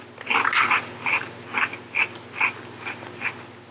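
A person chewing a crunchy butter coconut cookie topped with peanut butter, heard close up as faint, regular crunches about two to three a second that grow fainter and further apart as the bite is chewed down.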